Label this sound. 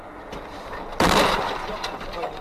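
car crash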